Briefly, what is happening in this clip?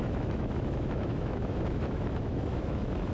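Steady wind buffeting the microphone of a camera on a moving vehicle at road speed, mixed with a low rumble of road and engine noise.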